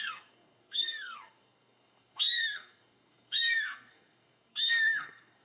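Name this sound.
kitten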